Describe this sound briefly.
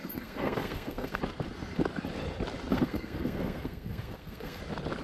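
Mountain bike riding over a rough dirt trail: a steady rush of tyre noise with irregular knocks and rattles from the bike, and wind buffeting the microphone.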